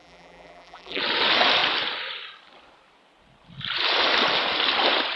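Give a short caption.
Small sea waves breaking and washing up a pebble beach.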